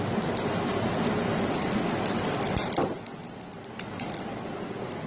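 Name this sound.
sizzling, pan lid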